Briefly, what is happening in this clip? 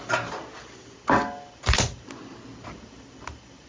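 Irregular knocks, clatters and scrapes of things being handled in a small room.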